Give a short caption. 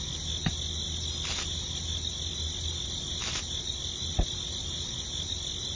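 A few sharp clicks as the toy tractor's wheel is handled and fitted.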